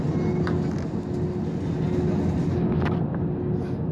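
Airbus A320 engine and cabin noise: a steady drone with a steady hum running through it as the airliner moves along the ground. Two brief sharp knocks, about a second in and about three seconds in.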